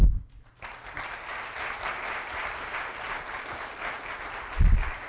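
Audience applauding steadily. A loud low thump comes just as the clapping starts, and another comes near the end.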